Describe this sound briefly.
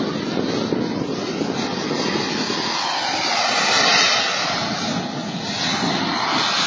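Jet aircraft flying past overhead: loud, steady jet engine noise with a shifting, phasing hiss as it moves.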